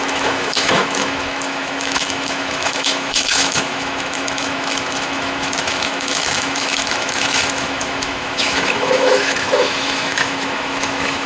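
Clear plastic packaging and a folded paper instruction sheet being handled: scattered crinkles, crackles and rustles, with the loudest snaps right at the start and about three and a half seconds in.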